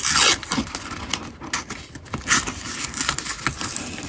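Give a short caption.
Hands handling a DJI fabric shoulder bag and its strap.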